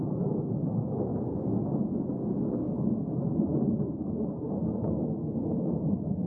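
Distant fighter jets' engines making a steady low rumble overhead.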